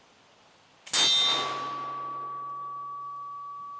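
A .50 calibre flintlock rifle with a coned muzzle fires once toward the listener about half a second in, a sharp, very loud shot. A single clear ringing tone follows and holds on, fading only slowly.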